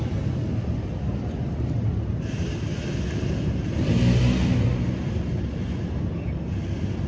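Wind buffeting an outdoor microphone: a steady low rumble, with two louder gusts of hiss about two and a half and four seconds in.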